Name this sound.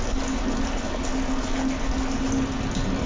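water tap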